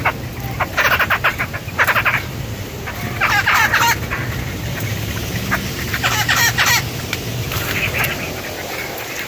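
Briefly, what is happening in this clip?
Young black-throated laughingthrushes calling.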